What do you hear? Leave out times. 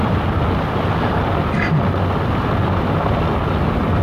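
Steady road noise of a vehicle driving on a gravel road, heard from inside the cabin: tyres on gravel and engine, with a few faint ticks.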